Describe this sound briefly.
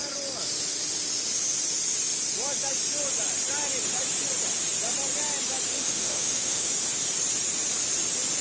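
Plasma spray gun running after ignition: a loud, steady hiss of the plasma jet.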